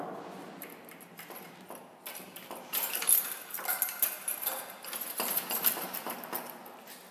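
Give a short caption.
Door hardware being worked by hand: a brass sliding bolt and metal latch on a wooden door, with many sharp metal clicks, clinks and knocks.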